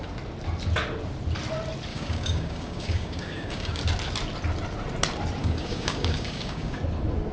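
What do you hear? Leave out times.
Domestic pigeons cooing in their loft, with water splashing from a dipper onto the floor and scattered knocks of cage trays being handled.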